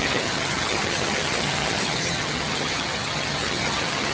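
Heavy rain pouring down onto a flooded street: a steady hiss of rain mixed with the rush of floodwater running over the road.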